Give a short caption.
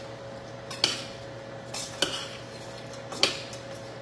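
Utensils and dishware clinking.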